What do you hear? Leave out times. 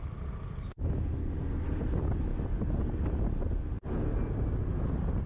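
Wind buffeting the microphone over a small motorcycle's engine running while riding along a road.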